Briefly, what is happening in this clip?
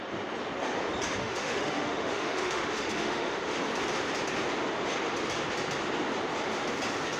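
New York City subway trains. First a train pulls away on the far track with a high electric whine that rises in pitch as it speeds up, over the rumble of its wheels.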